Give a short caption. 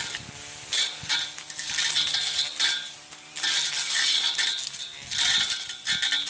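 Homemade electric grass trimmer driven by a DC 775 motor on 20 volts, running at high speed with a steady whine while its spinning blade cuts through grass.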